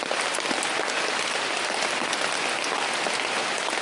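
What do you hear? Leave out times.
Steady rain pattering on a tent, heard from inside: an even hiss with many sharp, irregular drop hits.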